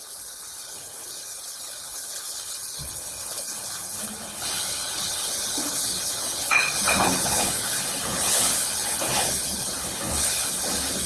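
Sliced onion and green pepper sizzling as they go into a metal pot of hot tomato sauce on a gas stove, the hiss starting about four and a half seconds in. A sharp clink of metal on the pot comes about six and a half seconds in, followed by stirring, with the sizzle swelling and fading.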